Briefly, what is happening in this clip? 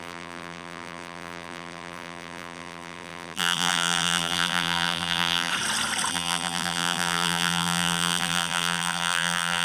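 Steady engine-like running sound.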